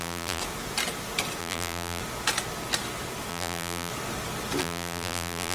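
Computer keyboard being typed on: single keystrokes clicking at an uneven pace, about two a second, over a faint steady hum.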